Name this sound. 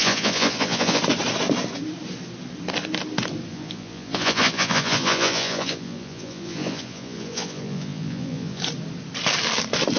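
bag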